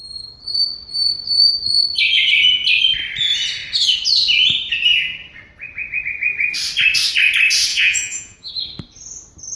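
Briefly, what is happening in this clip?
Oriental magpie-robin (magpie shama) singing: varied phrases of clear whistles, buzzy notes and rapid trills.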